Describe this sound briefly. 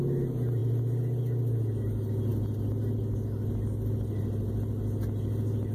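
LS1 V8 of a 1998 Pontiac Trans Am heard from inside the cabin while driving slowly.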